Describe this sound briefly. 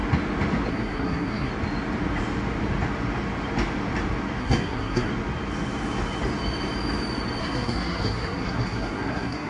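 R62A subway train approaching on the rails.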